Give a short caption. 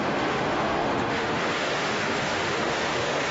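Loud, steady rush of wind buffeting the camera microphone, mixed with the tyre and road noise of a car at highway speed.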